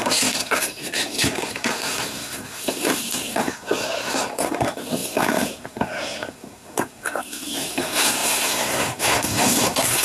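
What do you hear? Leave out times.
Cardboard box and its packaging being handled and torn open: irregular rustling, tearing, crinkling and small knocks, with short pauses.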